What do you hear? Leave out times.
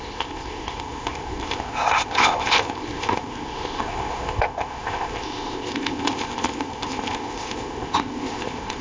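Cloth stuff sack rustling and crinkling as small camping gear is unpacked, with a few light knocks of metal items set down on a wooden stump.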